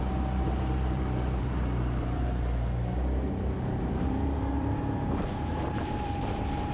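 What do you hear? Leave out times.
Suzuki 20 hp outboard running steadily under way, pushing an aluminium tinny through light chop: a constant engine drone with a steady whine above it, over rushing water and wind on the microphone.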